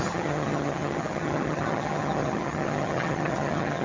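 Diesel engine of a backhoe excavator running steadily as its bucket digs into soil and broken road, with people talking around it.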